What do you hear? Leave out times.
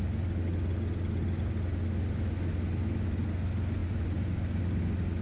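Robinson R22 helicopter in steady forward flight: the constant drone of its piston engine and rotors, dominated by a strong low hum that does not change.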